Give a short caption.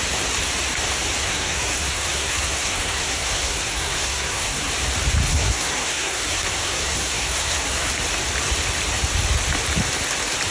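Steady rain falling on surfaces, an even hiss without a break.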